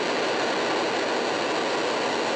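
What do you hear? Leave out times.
Falcon 9 rocket's nine Merlin engines firing at liftoff, a steady, even rumbling noise of rocket exhaust as the vehicle climbs off the pad.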